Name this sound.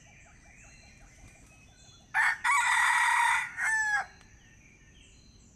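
rooster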